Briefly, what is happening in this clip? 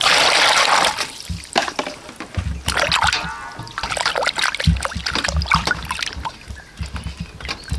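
Water pouring into a stainless steel bowl and sloshing as pieces of fish are rinsed and rubbed clean by hand, with splashes, drips and light knocks against the metal.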